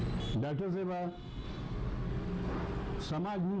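A man speaking in two short phrases, one near the start and one near the end, over a steady rushing background noise that fills the gap between them.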